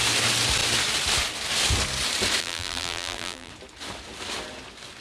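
Plastic packaging bag rustling and crinkling as it is pulled off a massage seat cushion, with a few sharp crackles; it dies down after about three and a half seconds.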